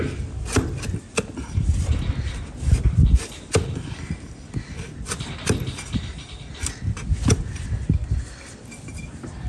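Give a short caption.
A wide flat hoof-paring blade pushed down through a donkey's hoof horn on a wooden block: a run of sharp crunching cuts and clicks, irregularly spaced, as slices of sole and wall are sheared away during a hoof trim.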